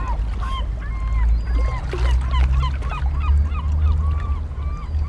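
A flock of birds calling faintly, many short hooked calls, two or three a second, over a low steady rumble.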